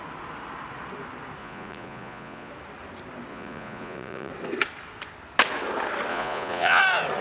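Skateboard wheels rolling on pavement, then a sharp clack about four and a half seconds in and a louder impact of the board a second later, followed by a short cry from a person.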